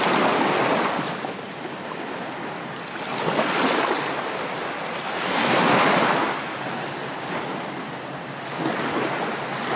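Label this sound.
waves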